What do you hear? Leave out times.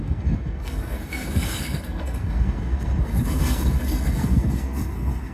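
Class 37 diesel-electric locomotive 37418 passing close by, its English Electric V12 diesel engine rumbling.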